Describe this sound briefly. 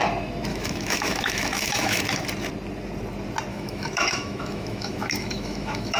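A spoon stirring a thin flour batter in a glass bowl, with irregular light clinks and taps against the glass and a soft wet squish.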